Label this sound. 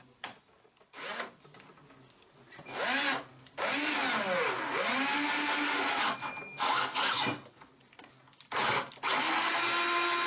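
cordless drill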